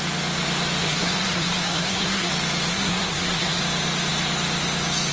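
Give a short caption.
Wood-Mizer LT15 band sawmill at work: its gasoline engine running steadily under load while the band blade cuts through a log, with the hiss of sawdust thrown from the cut. The sound changes abruptly a few times.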